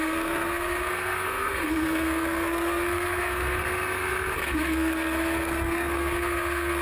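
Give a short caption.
Kawasaki ZX-6R's inline-four engine heard from onboard at track speed. The revs climb and fall through the corners, with sudden pitch steps at the gear changes, over a rough rush of wind on the microphone.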